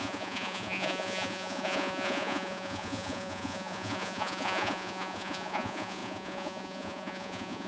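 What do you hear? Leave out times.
A Komatsu PC210 tracked excavator's diesel engine running steadily under load while its demolition grab tears into the building.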